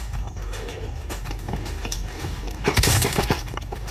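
A quick string of about seven sharp knocks in under a second, about three seconds in: airsoft gunfire.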